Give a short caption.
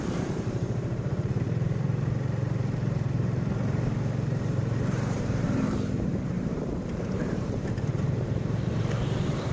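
Motorcycle engine running steadily while riding, with road noise and a few short knocks.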